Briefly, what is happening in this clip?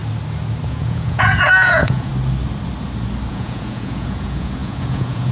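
Rooster crowing.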